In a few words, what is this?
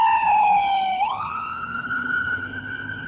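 siren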